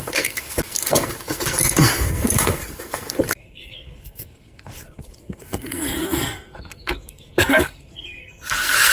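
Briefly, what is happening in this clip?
Bolts and aluminium mounting brackets clicking and clinking as they are fitted to a solar panel's frame, with a socket wrench ratcheting.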